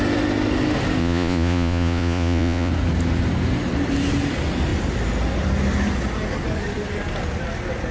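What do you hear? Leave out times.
Street traffic.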